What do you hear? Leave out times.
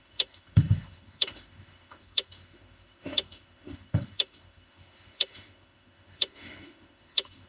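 Quiz countdown timer ticking.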